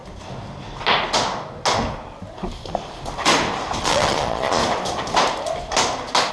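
Paintball fire: a string of sharp pops and smacks, irregularly spaced about half a second to a second apart, echoing in an enclosed hall.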